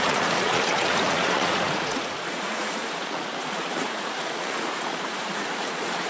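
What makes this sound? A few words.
stream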